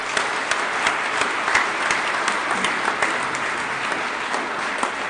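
Audience applauding: many hands clapping together in a dense, steady patter that starts at once and eases off slightly near the end.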